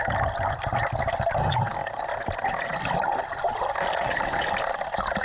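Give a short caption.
Muffled underwater river noise heard through a GoPro's waterproof dive housing: continuous gurgling water movement, with several dull knocks.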